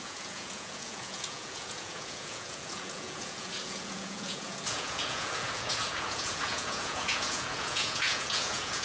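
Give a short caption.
Aerosol cleaner hissing out of a spray can in several bursts, sprayed over the parts of a Ford 8.8 differential: the ring-gear carrier, the bearings and the pinion.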